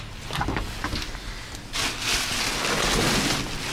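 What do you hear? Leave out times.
Black plastic garbage bags being shifted about in a metal dumpster: irregular rustling and crinkling of the plastic, with knocks and scrapes against the steel walls.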